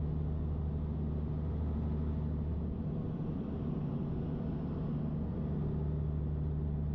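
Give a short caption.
Peterbilt 362 cabover semi truck's diesel engine running steadily at highway speed with road noise, a low even drone.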